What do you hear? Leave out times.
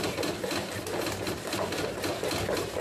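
Silicone spatula beating eggs and sugar by hand in a stainless steel bowl: quick, rhythmic strokes against the metal through the runny mixture. The mixture is being beaten until it turns pale.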